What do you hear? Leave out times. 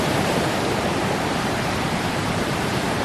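Ocean surf: a steady rush of waves breaking, swelling in several surges.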